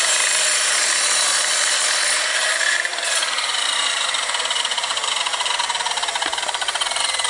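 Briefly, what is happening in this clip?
Electric mitre saw running and cutting through an old reclaimed timber beam, its motor whine shifting in pitch as the blade works through the wood.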